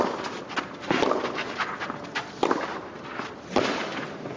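Tennis ball struck back and forth with rackets in a rally on a clay court: four sharp hits about a second or more apart, with shoes scuffing on the clay between them.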